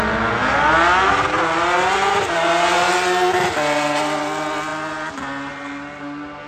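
Drag racers launching hard and accelerating down the strip, engine pitch climbing with three sudden drops as they shift up through the gears. The sound grows fainter toward the end as they pull away.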